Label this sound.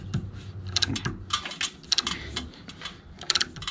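hand tool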